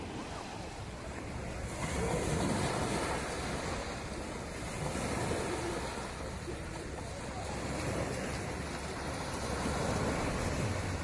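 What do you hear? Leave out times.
Small sea waves washing up onto a sandy beach.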